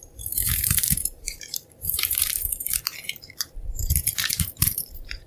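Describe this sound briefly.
A bar of soap being carved with a snap-off utility knife blade: many short, irregular crunching and scraping strokes as flakes and chunks break off and crumble away.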